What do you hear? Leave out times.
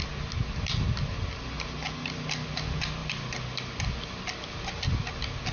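Flat-blade screwdriver unscrewing the threaded valve-housing cap of a Phantom X PCP airgun receiver: a string of small, irregular metallic clicks and ticks over low handling noise.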